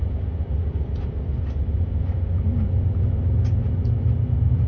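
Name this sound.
rumble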